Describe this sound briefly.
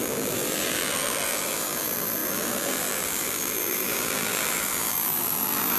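Small model jet turbine engine running on the ground.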